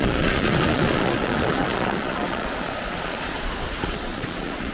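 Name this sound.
wind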